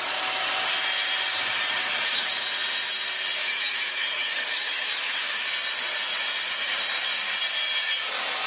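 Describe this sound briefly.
DeWalt plunge track saw cutting through a red oak panel, with the Festool dust extractor it switches on running alongside.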